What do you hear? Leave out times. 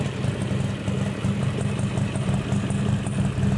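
Harley-Davidson Sportster Roadster's air-cooled V-twin, built to 1275cc with a Hammer Performance kit, idling steadily through a Cobra El Diablo 2-into-1 exhaust.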